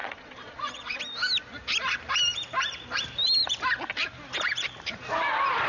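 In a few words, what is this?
baboon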